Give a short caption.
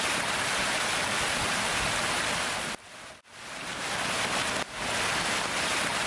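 Heavy thunderstorm rain pouring down, a steady dense hiss.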